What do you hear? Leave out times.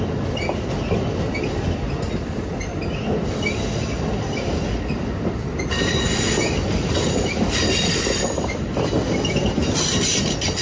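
Amtrak Silver Meteor passenger cars rolling past on curved track: a steady rumble of steel wheels on rail.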